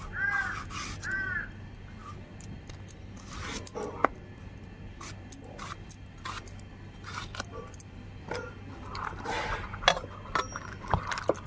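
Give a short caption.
Green plantains being peeled and cut on a bonti blade: scraping strokes and sharp clicks of the blade through the skin and flesh.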